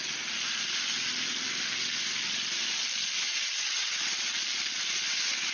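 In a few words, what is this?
mortar and pestle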